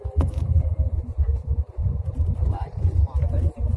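Wind buffeting the microphone of a moving vehicle on a rough road: an uneven, choppy low rumble.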